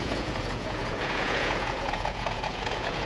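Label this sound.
car engine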